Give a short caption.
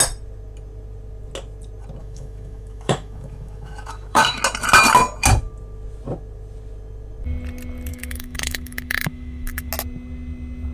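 Kitchen utensils and dishes clinking, knocking and scraping as the cake is prepared.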